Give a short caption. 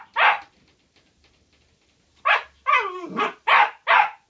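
Irish Terrier puppy, about ten weeks old, barking in play at its own reflection in a mirror.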